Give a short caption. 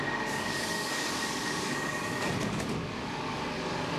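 Stockholm Metro C14 train standing at the platform with its doors open.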